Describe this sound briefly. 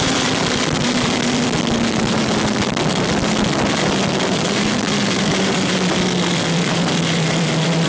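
Onboard sound of a Yamaha R1 sportbike's inline-four engine at speed, with heavy wind rush over the microphone.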